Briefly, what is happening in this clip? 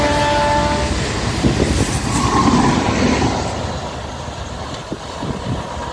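MEMU electric multiple-unit train passing by.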